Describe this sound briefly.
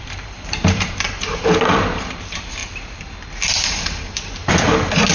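Plastic spoons clicking and scraping against small plastic yogurt cups as they are eaten from.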